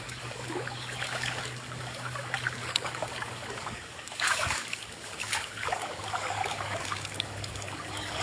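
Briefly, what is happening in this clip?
Shallow river water running over stones.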